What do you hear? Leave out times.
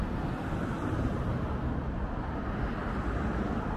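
Road traffic on a city street.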